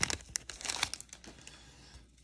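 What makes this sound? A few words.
card pack wrapper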